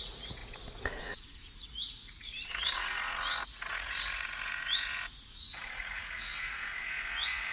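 Songbirds chirping: a short rising call repeated every second or so, with quick higher trills now and then, over faint background noise.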